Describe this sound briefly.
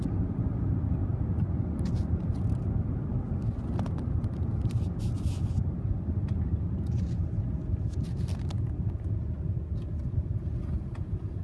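Low, steady rumble inside a car's cabin as it slows and comes to a stop, with light clicks scattered through.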